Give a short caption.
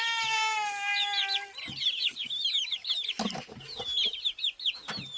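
A flock of young chickens and hens clucking and peeping.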